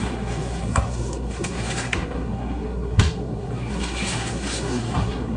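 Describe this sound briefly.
Handling sounds at a wire soap cutter: a loaf of cold process soap slid along the plastic cutting board and the hinged wire arm swung up and back.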